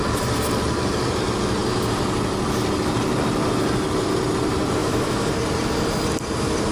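Fuel delivery truck driving along, its engine and road noise steady inside the cab, with one short click about six seconds in.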